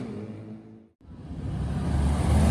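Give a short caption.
Vintage car engines running and revving as the cars set off.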